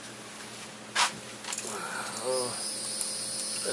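Insects start a steady, high-pitched drone a little under two seconds in. Just before it comes a single sharp click, and a short murmured hum from a man's voice follows.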